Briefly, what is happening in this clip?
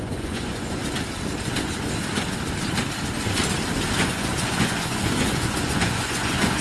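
Engine-driven inline small square baler and hay accumulator working in a field: a steady engine note with the baler's mechanical clatter.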